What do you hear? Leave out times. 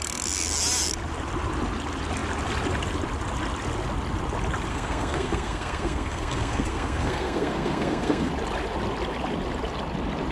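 Fast river water rushing steadily, the river running high after rain.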